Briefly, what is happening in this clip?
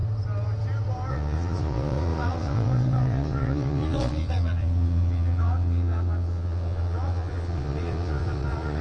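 Toyota 2JZ inline-six engine in a GT86 drift car, heard from inside the cabin, revving up and down hard as the car is driven.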